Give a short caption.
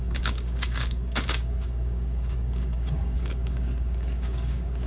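Trading cards being handled and flicked through.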